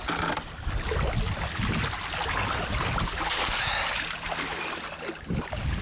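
A crayfish lift net is handled and dropped back into the reservoir, with a few knocks and a splash about three and a half seconds in as it goes into the water. Wind rumbles on the microphone near the end.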